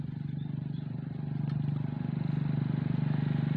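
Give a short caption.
A small engine running with a steady low pitch, growing steadily louder.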